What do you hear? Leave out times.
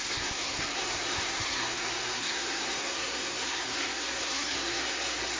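Corded hammer drill boring a 10 mm hole into a masonry wall, running steadily under load with the whine of its motor.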